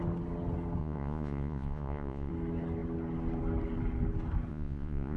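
A steady engine drone whose pitch shifts slightly about one and a half seconds in.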